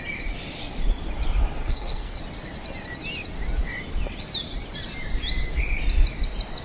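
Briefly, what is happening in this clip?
Several songbirds singing together: many high chirps and short calls overlapping.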